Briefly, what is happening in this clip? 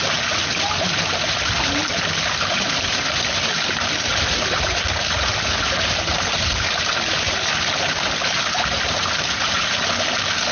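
Water trickling steadily down a rock wall into a shallow pool at its base.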